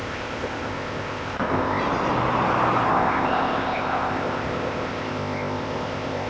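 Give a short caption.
Steady road traffic noise.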